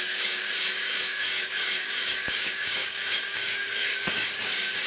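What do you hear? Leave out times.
Handheld angle grinder with an abrasive disc grinding leaf-spring steel: the motor runs steadily under a harsh, continuous grinding.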